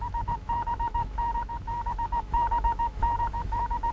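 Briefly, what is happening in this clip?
Morse code sent on a wireless telegraph set.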